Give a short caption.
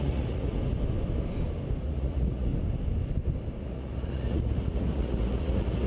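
Wind rushing over the microphone of a paraglider pilot's camera in flight: a steady low rumble that swells louder in gusts several times.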